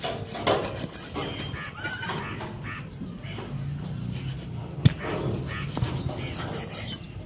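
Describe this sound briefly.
A long curved knife being pressed and worked through a large fish on a wooden log chopping block: scraping and rubbing of the blade through flesh and bone, with a few sharp knocks where the blade strikes the wood.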